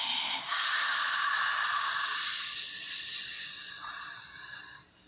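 A person's long, slow breath out, an airy hiss with no voice in it, pushed harder about a second in and fading away by about five seconds in: the exhale after a held breath in a guided breathing exercise.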